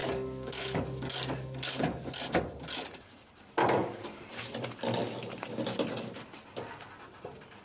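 Ratchet wrench clicking in quick repeated strokes as the bolts holding a VW Beetle body to its floor-pan frame are worked loose. A loud scrape and clunk about three and a half seconds in is followed by scattered metallic rattling and scraping as the body shell is lifted off the frame.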